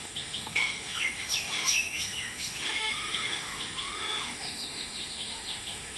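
Small birds chirping in quick short notes, with one longer call, a little over a second long, starting about two and a half seconds in, whose pitch dips and rises again.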